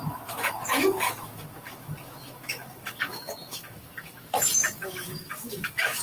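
Slicker brushes raking through a Yorkshire terrier's coat: quiet scratchy strokes with scattered short ticks, and a louder brief cluster of sounds about half a second in and again near the end.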